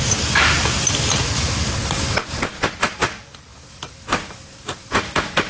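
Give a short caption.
Hammer blows driving a bearing race into a Toyota 7.5-inch clamshell differential case half.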